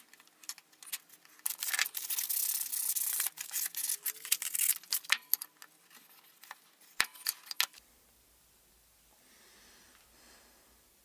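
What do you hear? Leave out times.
A flat steel hand tool scraping along a small wooden plane part, in uneven strokes with scattered clicks.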